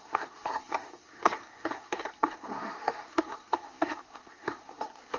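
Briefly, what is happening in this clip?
Beetroot filling of grated beetroot, egg and breadcrumbs being stirred in a bowl with a metal utensil.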